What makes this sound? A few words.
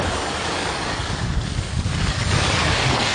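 wind and skis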